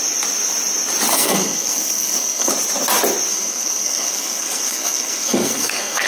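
A few knocks and clatters, the clearest about one and two and a half seconds in, then soft footsteps and handling clicks near the end, over a steady high-pitched hiss.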